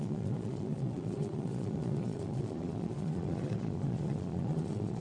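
A car driving: a steady low engine and road rumble, with faint scattered ticks.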